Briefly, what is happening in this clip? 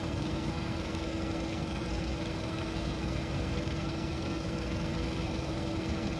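A steady machine drone, engine-like, with a constant pitched hum over a low rumble, unchanging throughout.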